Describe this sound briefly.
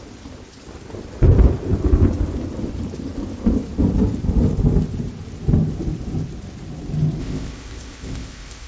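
Steady rain falling.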